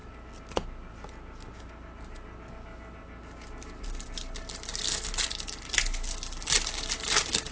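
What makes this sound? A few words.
card wrapper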